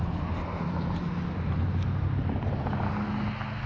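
Motor vehicle traffic: a steady low engine drone from vehicles on the road, with a slight shift in pitch about three seconds in.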